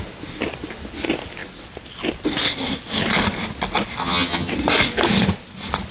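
Close-up chewing of a mouthful of two Pringles potato crisps at once: irregular crisp crunches, loudest about three and four and a half seconds in.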